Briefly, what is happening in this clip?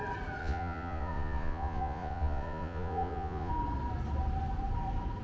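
Emergency vehicle sirens in a city street: a two-tone siren alternating steadily between a high and a low note.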